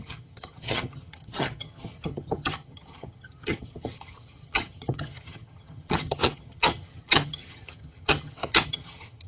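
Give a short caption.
Slime being squished and poked by hand, giving many sharp crackling clicks and pops.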